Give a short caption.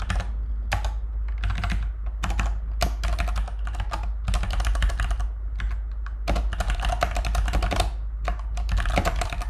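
Typing on a computer keyboard: irregular runs of quick keystrokes with short pauses between them, over a steady low hum.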